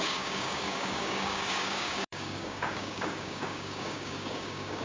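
Cooking noise: a steady sizzling hiss, broken by an abrupt cut a little over two seconds in, after which a utensil knocks sharply against the pot a few times.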